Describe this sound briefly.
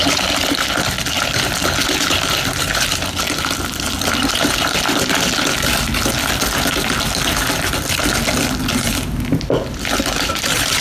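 Wire balloon whisk beating a thick butter-and-egg batter in a glass bowl: fast rhythmic clicking and scraping of the wires against the glass.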